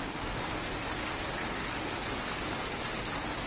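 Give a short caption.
Heavy rain pouring onto a wet paved street, a steady dense hiss of drops and splashing.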